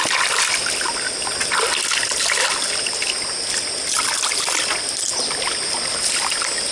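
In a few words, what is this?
water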